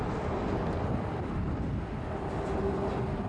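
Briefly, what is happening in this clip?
Steady low rumble of outdoor background noise, wind on the microphone mixed with distant city traffic.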